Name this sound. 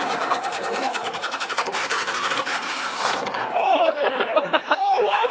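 toy racer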